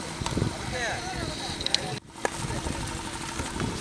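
Distant voices of players and onlookers calling out across an open ground, over low wind rumble on the microphone and a faint steady hum. The sound drops out for an instant a little past halfway.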